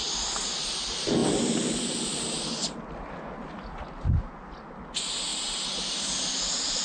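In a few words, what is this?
spray paint can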